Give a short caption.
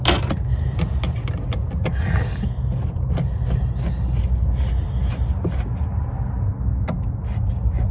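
Screwdriver turning the worm-gear hose clamps on an intake tube's rubber coupler: scattered small clicks and scrapes.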